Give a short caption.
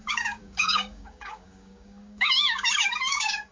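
Dog whining: a few short high whines.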